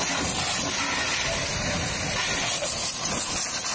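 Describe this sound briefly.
High-pressure water jet from a pressure washer spray gun hissing steadily as it blasts water onto a motorcycle's rear wheel, chain and underside. The spatter changes a little as the jet moves from one part to another.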